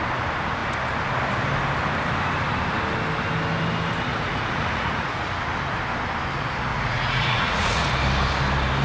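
A distant engine hum over steady outdoor noise; the hum grows louder near the end.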